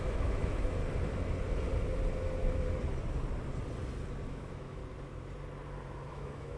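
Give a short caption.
Motorcycle riding in traffic, heard from an on-board camera.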